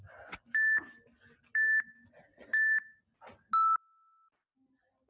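Interval workout timer counting down: three short beeps about a second apart, then a fourth, lower and longer beep that signals the start of the next work interval.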